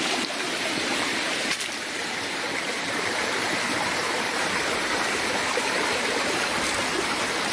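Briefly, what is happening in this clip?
A small stream's steady rushing and splashing as it pours over rock ledges at the head of a waterfall.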